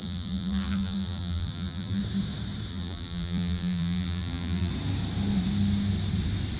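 Night insects trilling steadily, a fast, even pulsing chirr that does not let up, over an uneven low hum.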